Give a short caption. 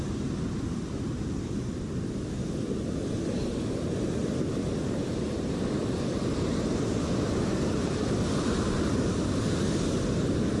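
Steady roar of breaking surf on a sandy beach, mixed with wind buffeting the microphone, with waves washing up the sand now and then.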